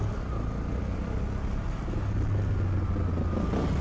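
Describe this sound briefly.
Motorcycle engines running at low speed as a bike rolls slowly among other running motorcycles, getting slightly louder.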